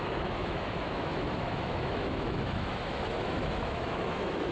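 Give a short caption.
Rough sea surf washing against shore rocks, a steady rush of water, with wind buffeting the microphone.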